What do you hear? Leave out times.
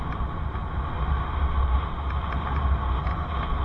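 Steady wind and road rumble from a bicycle ride, picked up by a helmet-mounted camera.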